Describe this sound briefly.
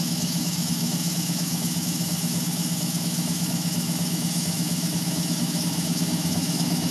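CNC gantry mill spindle running an eighth-inch two-flute end mill through aluminum at a steady pulsing hum, over the constant hiss of mist coolant spray.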